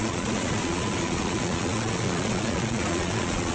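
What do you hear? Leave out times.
Floodwater cascading from a subway station ceiling onto the platform and a passing train: a steady, unbroken rush of falling water.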